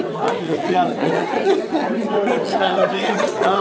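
Chatter of several people talking over one another.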